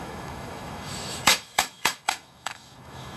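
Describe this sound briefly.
Claw hammer smashing an old laptop.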